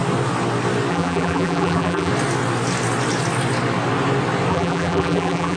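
Beer flushing in a steady stream from a Zahm & Nagel CO2 tester's stainless sample tube into a plastic bucket, briefly hissier from about two and a half to nearly four seconds in. The flush clears leftover gas bubbles from the tester's sight window before the CO2 reading.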